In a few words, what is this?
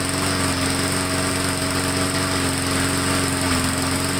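lawn mower engine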